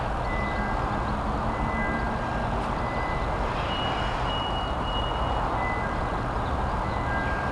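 Outdoor nature ambience: a steady rushing noise with faint, thin, high notes that recur about once a second, switching between two pitches and moving to a higher one midway.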